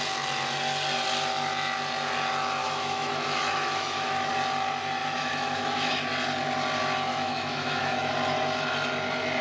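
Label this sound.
boat engine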